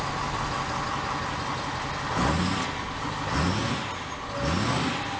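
A Ford F-350 Super Duty V8 idles just after starting, and the throttle is blipped three times, each time the revs rising and dropping back. A faint falling whistle follows near the end.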